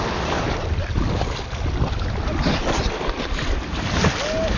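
Wind buffeting the microphone over small waves lapping in the shallows, with a brief pitched cry near the end.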